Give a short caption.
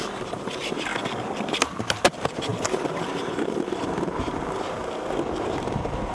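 Skateboard wheels rolling over paving tiles in a steady rumble.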